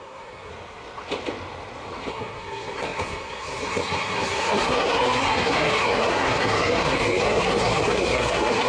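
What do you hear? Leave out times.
Meitetsu electric express trains passing through a station at speed.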